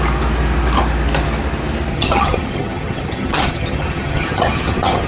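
Scattered light clicks and taps of handling, about six in all, the loudest about three seconds in, over a steady low hum.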